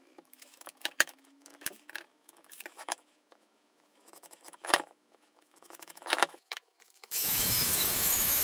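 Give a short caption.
Scattered light clicks and knocks.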